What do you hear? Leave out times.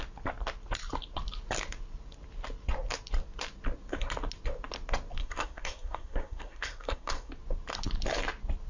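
Biting and chewing of a hard frozen ice bar: many sharp, crunchy bites and crackles at irregular intervals.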